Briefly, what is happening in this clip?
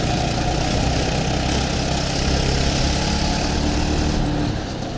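Go-kart engine running hard under full throttle, heard from the kart itself.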